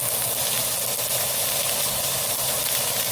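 Barbecue-marinated pork loin steaks frying in a pan on a camping gas stove: a steady sizzle with scattered small crackles.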